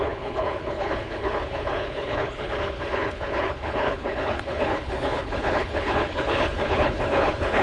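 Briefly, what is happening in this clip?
Mallet 0-4-4-0T steam tank locomotive FE 440-008 (Ansaldo, 1915) at work. Its exhaust beats come quick and even and grow louder as it approaches.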